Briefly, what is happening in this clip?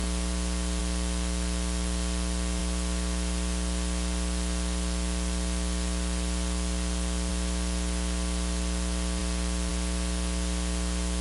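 Steady electrical mains hum with a ladder of overtones under a constant static hiss.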